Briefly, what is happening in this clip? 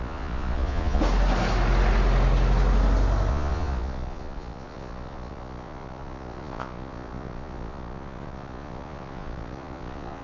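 Road traffic passing on a city street.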